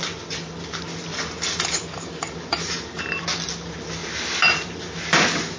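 Metal kitchen utensils and containers clinking and knocking, with light scattered clinks and then two loud sharp clanks about three-quarters of the way through, the first ringing briefly.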